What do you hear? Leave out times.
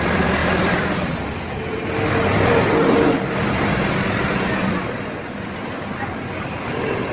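Truck engine running steadily, with a higher whine that rises and falls over it and people talking. The sound comes in several short takes that cut off abruptly.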